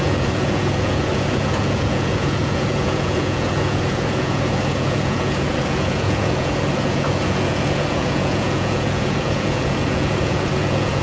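A steady, low mechanical hum that holds the same pitch and level throughout.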